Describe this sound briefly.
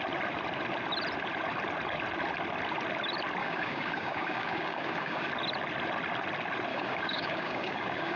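Stream water trickling and gurgling steadily.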